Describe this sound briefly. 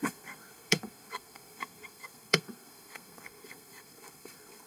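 Finger-sponge ink applicator dabbed on an ink pad and worked along a card's edge: a run of small, irregular taps and clicks.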